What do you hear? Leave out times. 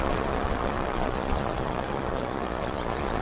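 Steady rush of river current flowing over a shallow riffle.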